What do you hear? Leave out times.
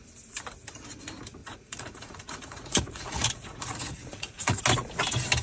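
Charging cable being worked through the plastic centre-console tunnel.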